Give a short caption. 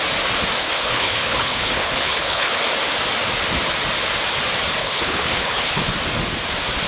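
Tall waterfall pouring down rock slabs into its plunge pool: a steady, even rush of falling water.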